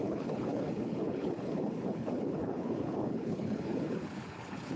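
Single-engine propeller light aircraft taxiing, its piston engine running at low power with a steady drone.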